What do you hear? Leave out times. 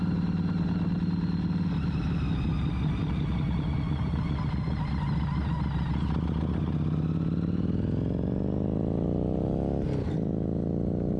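Harley-Davidson Street 500's liquid-cooled V-twin engine running under way through the gears.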